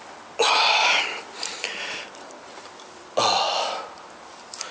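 A man sighing twice, two breathy exhales about three seconds apart, the first the louder.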